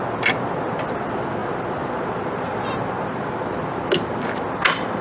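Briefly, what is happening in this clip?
Plastic trunk trim cover on an Infiniti Q50 being pressed back into place beside the tail light. It gives a series of sharp clicks as its clips snap in.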